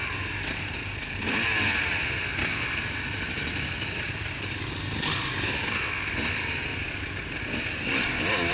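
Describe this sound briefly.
Several motocross bike engines idling together on a start line, with throttles blipped into short revs that fall away now and then.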